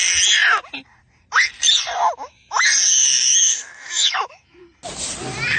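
A baby squealing and shrieking with delight: three long bursts that glide up and down in pitch. About five seconds in they stop abruptly and give way to a steady rushing background.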